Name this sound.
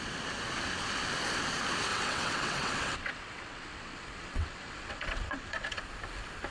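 river rapid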